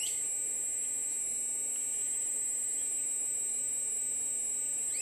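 Steady high-pitched trill of night insects. Two short rising chirps cut in, one just after the start and one near the end. The RC excavator's hydraulic pump runs faintly underneath as the bucket moves.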